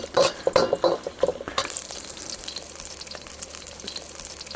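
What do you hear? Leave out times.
A few quick knocks and clinks of a utensil against the wok.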